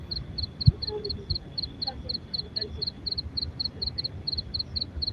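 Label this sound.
cricket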